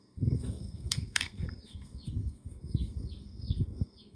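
A small bird calling over and over, a run of short falling chirps from about one and a half seconds in. Two sharp clicks just after the first second, over an uneven low rumble.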